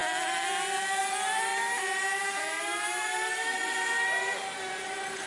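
Radio-controlled monster truck's motor running at high revs, a steady high-pitched whine that rises slowly in pitch, then fades away about five seconds in.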